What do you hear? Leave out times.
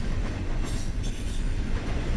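Double-stack intermodal freight train passing close by: a loud, steady rumble and clatter of wheels over the rail joints as the container well cars roll past.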